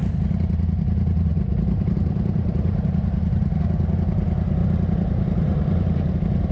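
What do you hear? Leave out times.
Side-by-side UTV engine, heard from inside the cab. It runs at a steady low idle.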